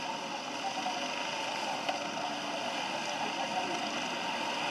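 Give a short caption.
Several racing karts' small engines running together as a pack laps the circuit, many buzzing engine notes overlapping and gradually growing louder.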